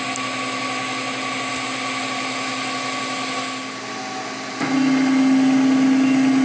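Makerbot Replicator 3D printer heating up, its fans giving a steady whir. About four and a half seconds in, a louder steady hum from the stepper motors starts as the dual-extruder carriage travels along its rail.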